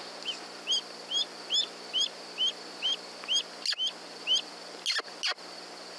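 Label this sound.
chirping calls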